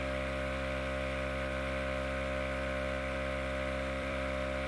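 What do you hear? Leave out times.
A vacuum cleaner runs with a steady whine throughout.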